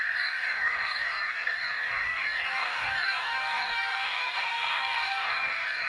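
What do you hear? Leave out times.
HO scale model train running past, its locomotives giving a steady mechanical hum made up of several high held tones.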